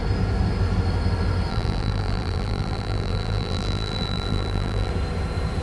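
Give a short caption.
A train running through with a steady low rumble and a high wheel squeal that slowly wavers up and down in pitch throughout.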